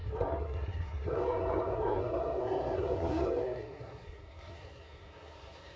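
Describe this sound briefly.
A diesel passenger locomotive's multi-tone air horn sounds long, long, short, long, the standard grade-crossing signal, over the low rumble of the engine. The pitch of the last blast drops as the locomotive passes. Afterwards the wheel and rail noise of the passing train fades.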